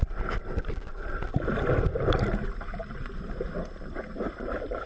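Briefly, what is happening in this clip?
Muffled underwater sloshing and rumbling of water, heard through a GoPro's waterproof housing just below the surface, swelling and easing irregularly.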